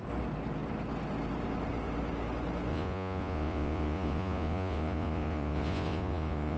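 Diesel bus engine running steadily, heard from inside the cabin as the bus drives over a rough unpaved road, with a low drone and body rattle. A quick run of sharp clicks or rattles comes a little before the end.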